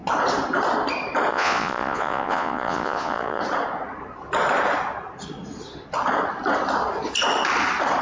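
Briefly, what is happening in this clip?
Table tennis rallies: the celluloid-type ball clicking off rubber bats and bouncing on the table in quick alternating hits, each hit ringing briefly in the hall.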